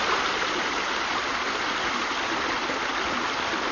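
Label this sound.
running water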